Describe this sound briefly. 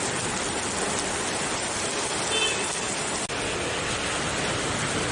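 Heavy rain pouring steadily onto a flooded road, a constant hiss.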